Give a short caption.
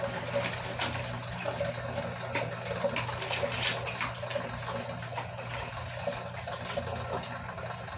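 Water being pumped into the two clear tanks of a level-control trainer, pouring and splashing steadily from the inlet pipes as the tanks fill, over the steady hum of the small electric water pump.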